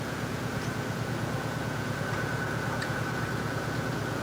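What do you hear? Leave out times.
A faint, steady mechanical hum with a thin, high steady whine over it, like a motor or fan running.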